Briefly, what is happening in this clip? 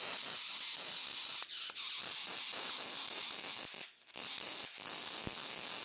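High-voltage plasma arc from an Optima KM-12 CRT monitor's flyback transformer (LOPT), burning at the picture tube's anode cap: a steady, high sizzling hiss with brief breaks.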